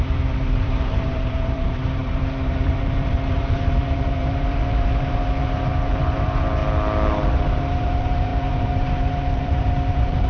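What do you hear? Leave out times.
Honda Vario scooter's single-cylinder engine running at steady cruising speed, a constant drone, under heavy wind rumble on the microphone.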